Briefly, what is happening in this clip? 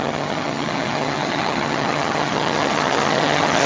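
Slow street traffic at close range: car engines and tyre noise on a cobbled street, with a vintage electric tram coming up behind the cars.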